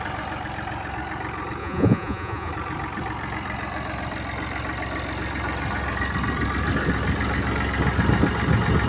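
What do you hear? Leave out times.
Massey Ferguson 240's Perkins three-cylinder diesel engine running at idle.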